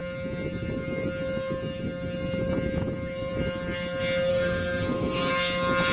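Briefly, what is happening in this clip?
ACA P-15 15-horsepower rotating siren sounding a steady alert tone.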